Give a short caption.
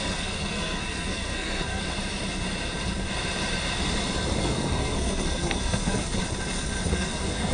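Onboard sound of a motorcycle riding at steady speed: a constant rumble of wind on the microphone and road noise, with the engine running underneath and faint steady high whines.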